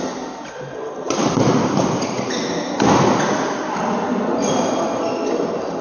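Badminton rally in a sports hall: several sharp racket hits on the shuttlecock, spaced unevenly about a second apart, over echoing hall background noise, with short high squeaks later on.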